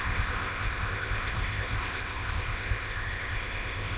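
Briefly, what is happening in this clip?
Polaris snowmobile running steadily at trail speed, its engine and track noise mixed with heavy wind buffeting on the microphone.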